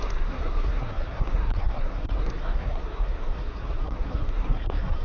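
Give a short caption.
Ride-on miniature train rolling along its track: a steady low rumble mixed with wind buffeting the microphone as the train moves.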